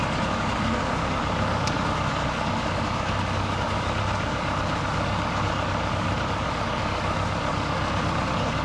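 Diesel engine of a lifeboat launch tractor idling steadily with a low, even hum.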